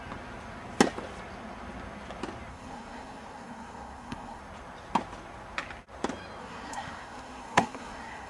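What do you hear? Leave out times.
Tennis balls struck by rackets in a practice rally.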